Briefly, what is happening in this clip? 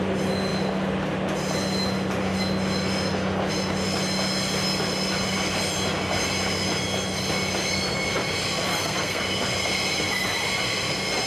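DD51 diesel-hydraulic locomotive hauling a container freight train past.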